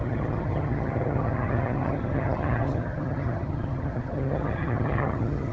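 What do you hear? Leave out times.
An airplane flying over.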